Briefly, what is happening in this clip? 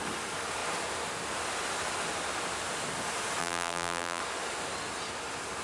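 Steady rush of wind buffeting the microphone over the wash of sea water along a moving ferry, with no engine tone standing out.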